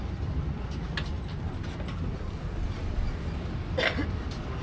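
Steady low rumble of a tourist road train riding slowly along a street, heard from aboard. Two brief higher-pitched sounds break in, one a little over half a second in and one about three and a half seconds in.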